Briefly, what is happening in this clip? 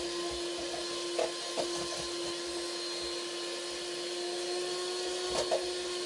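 Handheld electric mixer running steadily with a constant hum as its beaters whisk batter in a bowl, the beaters knocking against the bowl a few times.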